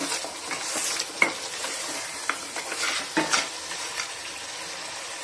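Wooden spatula stirring mutton pieces in thick chilli masala in a frying pan, scraping and knocking against the pan over a steady sizzle of frying. The knocks come often in the first few seconds and then thin out, leaving mostly the sizzle.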